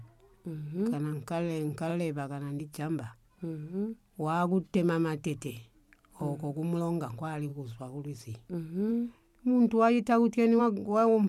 Chinonge, Binga, Zimbabwe - Banene, how did you used to weave those baskets...
Eunice asks her grandmother about how the BaTonga women used to weave the large, heavy-duty baskets. Banene describes how to prepare the Malala leaves (Palm leaves) for the weaving. These baskets are used by BaTonga women in the field work.